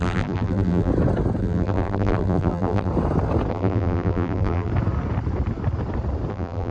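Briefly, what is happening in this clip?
Wind buffeting the microphone over a steady low rumble, loud and rough throughout.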